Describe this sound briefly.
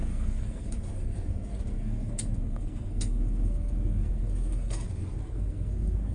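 Intercity bus heard from inside the cabin while driving: a steady low engine rumble with road noise, and a few light clicks and rattles.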